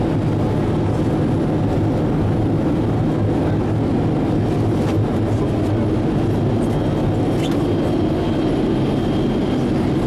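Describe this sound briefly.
Steady cabin noise inside a Boeing 787 Dreamliner in flight: an even rush of engine and airflow noise, unchanging throughout.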